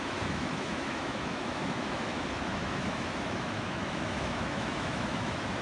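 Ocean surf breaking and churning over coastal rocks: a steady rush of foaming water.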